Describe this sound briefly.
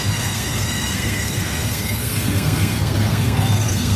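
Double-stack intermodal train's well cars rolling past close by: a steady low rumble of wheels on rail with high-pitched wheel flange squeal from the tight curve.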